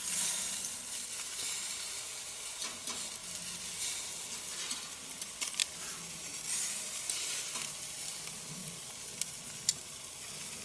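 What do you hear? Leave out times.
Pork neck steaks, bacon and peppers sizzling over charcoal on a grill grate: a steady hiss with crackle. A few sharp clicks of metal tongs against the grate.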